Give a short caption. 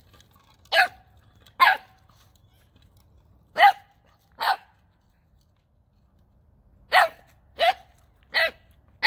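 A 9-week-old boxer puppy barking.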